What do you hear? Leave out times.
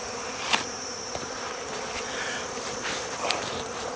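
Honeybees buzzing steadily around an open hive full of bees.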